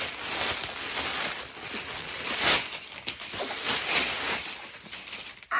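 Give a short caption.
Thin plastic poly bag crinkling and rustling as a backpack is pulled out of it.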